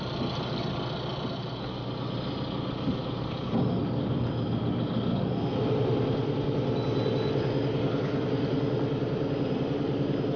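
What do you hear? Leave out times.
Catamaran's port engine running steadily on its own, pushing the boat along.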